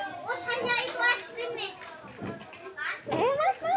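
Children's voices chattering and calling out, with indistinct talk that comes and goes, loudest near the end.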